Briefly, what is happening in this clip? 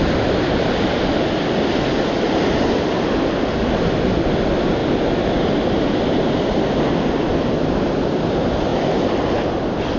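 Ocean surf breaking and washing up a sandy beach, a steady rush of waves and foam, with wind buffeting the microphone.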